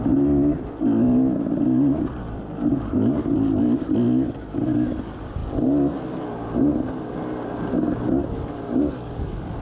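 Enduro dirt bike engine revving in short bursts, the throttle opened and closed about once a second so the pitch rises and falls in quick surges.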